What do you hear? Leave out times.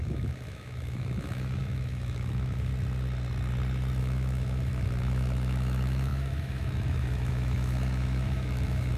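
Ford New Holland 6610 tractor's four-cylinder diesel engine running steadily under load while pulling a disc plough through the soil.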